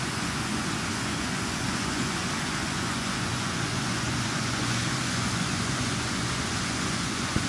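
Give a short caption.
A creek in flood, its fast muddy water rushing steadily over rapids and through submerged trees.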